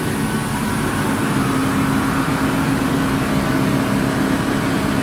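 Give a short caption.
Steady hum and whir of running machine-shop equipment, with several steady tones held over a noisy background that shift a little as the listener moves around.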